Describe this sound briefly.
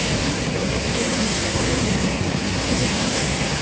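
Paint spray gun hissing in repeated passes over a car body.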